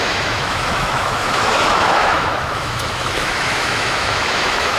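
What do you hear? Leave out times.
Lake Superior surf washing onto the shore, mixed with wind.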